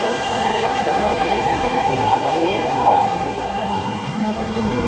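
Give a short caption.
Electric commuter train with VVVF inverter traction pulling out of a station.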